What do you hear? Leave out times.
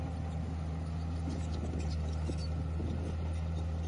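Komatsu D51 bulldozer's diesel engine running under load as it pushes soil, its pitch sagging and recovering several times.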